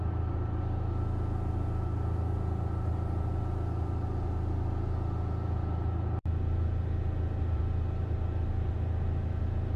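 Motorboat engine running at speed under way, a loud steady drone with a thin steady whine above it. It drops out for an instant about six and a half seconds in, then carries on unchanged.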